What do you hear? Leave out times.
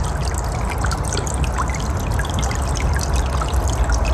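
Small solar-powered tiered fountain running in a birdbath: water spills off its two tiers and splashes into the shallow bowl in a steady trickle, with many small drips and splashes.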